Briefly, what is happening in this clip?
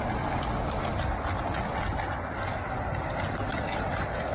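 A battery-electric 16mm-scale garden railway locomotive and its coaches running along the track, with faint, irregular clicking of the wheels on the rails.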